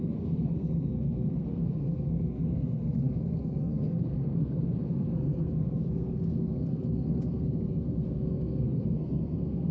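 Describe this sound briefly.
Steady cabin noise of an Airbus A320 taxiing, heard from inside the cabin: the jet engines running at low power with an even, low hum and a few steady tones.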